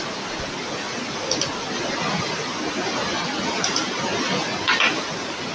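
Computer mouse clicking against near silence: a few faint clicks, the loudest a quick double click about five seconds in.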